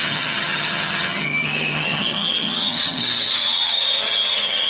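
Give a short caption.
Stihl TS 400 two-stroke cut-off saw running unevenly just after starting.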